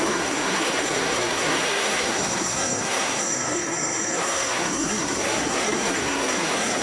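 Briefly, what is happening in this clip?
Wind rushing over an RC plane's on-board microphone as the Multiplex EasyStar glides.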